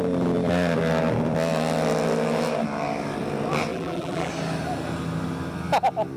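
Motorcycles riding past at speed, their engines rising and falling in pitch as they pass.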